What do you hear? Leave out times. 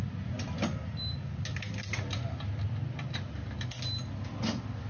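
Badminton racket being strung on a Li-Ning stringing machine: scattered sharp clicks and taps of string and clamps, with a few very short high beeps, over a steady low rumble.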